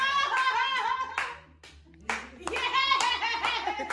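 Two long excited vocal calls, whooping with no clear words, with hand clapping.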